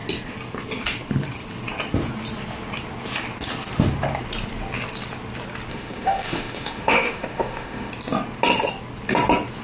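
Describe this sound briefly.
Eating rice and chicken by hand from a plate: scattered small clicks and taps of fingers and food against the plate.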